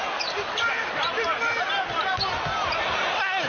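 Basketball being dribbled on a hardwood court, with scattered knocks of the ball, under the steady chatter of an arena crowd and players' voices.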